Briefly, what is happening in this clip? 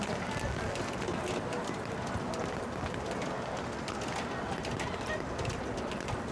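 Outdoor soccer-match ambience: distant, indistinct voices of players and spectators calling out over a steady background noise, with scattered short clicks and taps.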